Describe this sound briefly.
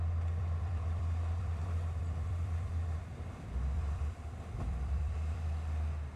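Heavy diesel engines of a crawler bulldozer and a dump truck running loudly, the low engine note shifting as the bulldozer takes up and eases off load while pushing soil.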